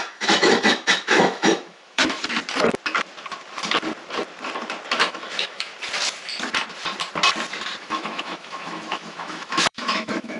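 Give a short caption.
Knocks and clicks of hands fitting a toilet.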